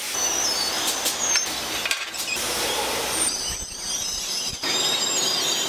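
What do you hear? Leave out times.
Metal frying pans being machined and finished in a factory.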